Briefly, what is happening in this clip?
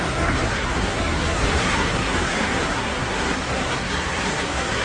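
Car driving through floodwater, heard from inside the cabin.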